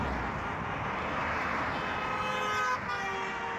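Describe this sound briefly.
A convoy of cars driving past at speed on a highway, engines and tyres making a steady rush of traffic noise.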